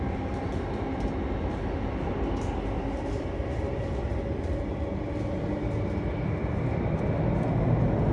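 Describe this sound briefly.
Running noise inside a moving Singapore MRT Circle Line metro carriage: a steady rumble with faint ticking.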